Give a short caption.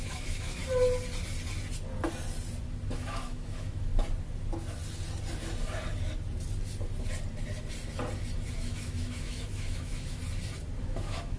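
Wooden spatula stirring thick custard in a metal pan, rubbing and scraping against the pan, with a few sharp knocks. A low steady hum runs underneath.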